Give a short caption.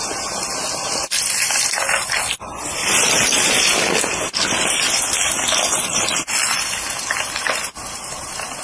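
Hot oil sizzling as a breaded crab-meat patty deep-fries, with sudden jumps in level along the way.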